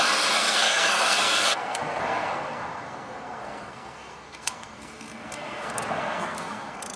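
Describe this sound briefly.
A big torch running with a loud, steady roar as it heats the aluminium cylinder head around a seized exhaust stud.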